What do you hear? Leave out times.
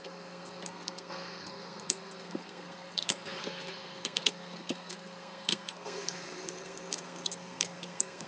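Many quick, irregular clicks and taps of small hand tools on a phone during an iPhone back-glass repair, over a steady electrical hum from bench equipment.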